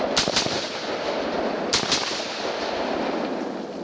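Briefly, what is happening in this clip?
Bushmaster AR-15 in .223 fired semi-automatic.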